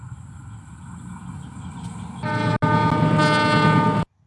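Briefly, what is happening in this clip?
Diesel-hauled passenger train approaching with a rumble that grows steadily louder.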